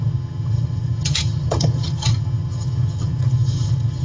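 Several sharp clicks and taps, the loudest about one and a half seconds in, over a steady low hum.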